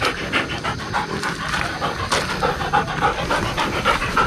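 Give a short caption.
A dog panting.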